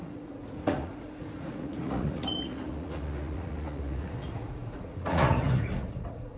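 Schindler 3300 MRL elevator car: a knock about half a second in, then a short high beep from the car's button panel. The automatic sliding doors close with a low rumble and come shut with a loud bump about halfway through, followed by a click near the end.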